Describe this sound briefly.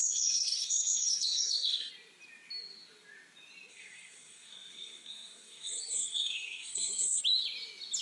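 Chicks peeping in scattered bursts of short, high cheeps, many falling in pitch, with quiet gaps between the bursts.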